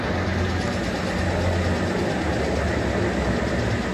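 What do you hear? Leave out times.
Festungsbahn funicular car climbing away from the station on its haul cable, a steady low running sound from the car and cable on the track.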